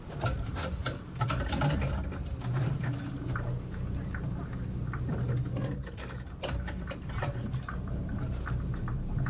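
A sportfishing boat's engine idling with a steady low hum, with scattered clicks and knocks from gear on deck.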